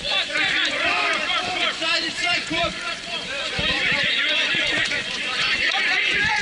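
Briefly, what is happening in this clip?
Football players shouting to one another during play, several voices overlapping and calling at once.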